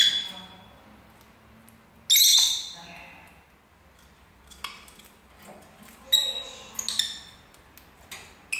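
Rosy-faced lovebirds giving about half a dozen short, sharp, high-pitched chirps and squawks, the loudest about two seconds in.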